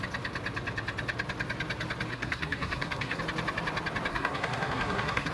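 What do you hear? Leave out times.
Foden overtype steam wagon driving past, its exhaust beating in rapid even chuffs with mechanical clatter and a steady low hum.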